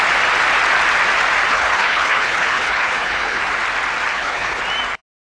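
Audience applauding steadily, cut off abruptly about five seconds in.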